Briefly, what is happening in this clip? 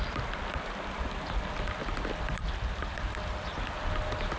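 Light rain: scattered raindrops tick sharply and irregularly close to the microphone over a soft, steady hiss of rain.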